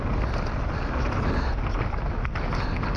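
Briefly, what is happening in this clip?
Downhill mountain bike ridden fast without a chain: a steady rush of wind on the microphone over the rumble of tyres on dirt, with scattered rattles from the bike.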